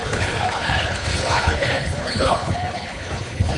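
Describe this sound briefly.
A basketball bouncing on a hardwood gym floor during play, with voices of players and spectators calling out in a large gym.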